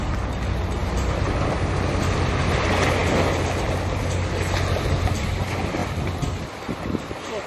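Sea ambience with wind on the microphone and moving water, over a low steady boat-motor hum that fades about six seconds in, leaving scattered splashes and distant voices.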